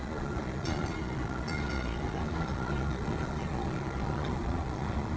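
Rock Region Metro streetcar rolling past on its street track: a steady rumble, with two brief clatters about one and two seconds in.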